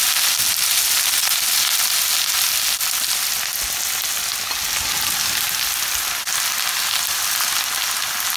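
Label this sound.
frying food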